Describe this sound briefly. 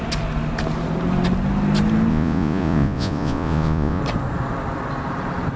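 A car engine on the street accelerating.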